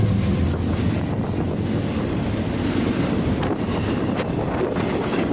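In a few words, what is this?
freight train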